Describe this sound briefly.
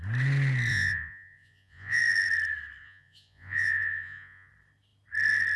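Homemade bottle-cap whirligig whirring as it spins up and winds down on its twisted string with each pull.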